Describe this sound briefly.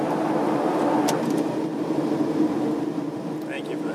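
Twin Pratt & Whitney PT6A turboprops and propellers of a Beechcraft King Air 300, heard inside the cockpit as a steady drone during the landing rollout and taxi.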